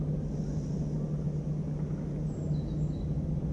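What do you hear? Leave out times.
A steady low hum, with uneven low rumbling underneath and a few faint high chirps.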